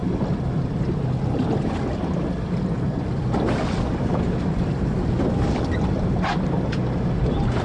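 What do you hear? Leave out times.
Wind rumbling over the microphone aboard a moving boat, over a steady low hum and rushing water.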